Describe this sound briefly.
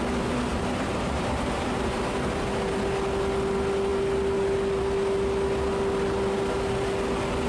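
Renfe class 269 electric locomotive standing at the platform with its auxiliaries and cooling blowers running.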